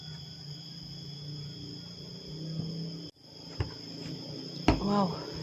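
Steady high-pitched insect chorus with a few knocks of footsteps on wooden stairs and planks. About four and a half seconds in, a sharper knock on the wood and a short vocal sound.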